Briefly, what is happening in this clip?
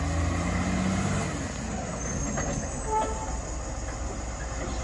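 Garbage truck engine running, revving up and down a couple of times, with a few sharp knocks.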